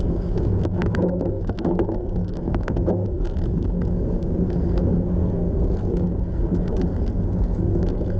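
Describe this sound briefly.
Heavy wind rumble on the microphone of a camera carried on a cyclocross bike being raced off-road, with frequent sharp rattles and clicks from the bike jolting over rough ground.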